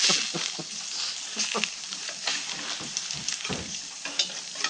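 Food sizzling faintly in a pan on a camp stove, with a few scattered clicks and knocks of a utensil.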